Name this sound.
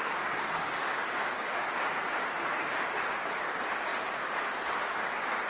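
applause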